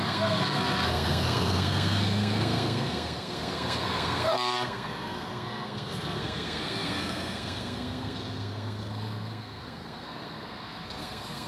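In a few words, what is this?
truck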